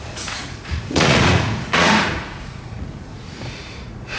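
Two loud slam-like thuds a little under a second apart, about a second in; the second one starts more sharply.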